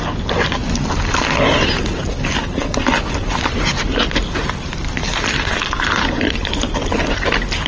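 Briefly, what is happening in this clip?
Close-miked eating sounds.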